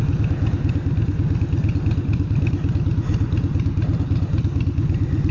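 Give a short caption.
Harley-Davidson V-twin motorcycle engine running under the rider.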